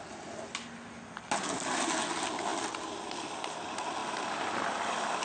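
Skateboard: one sharp clack about one and a half seconds in, then the wheels rolling steadily over asphalt with a rough, grainy noise and a few small clicks.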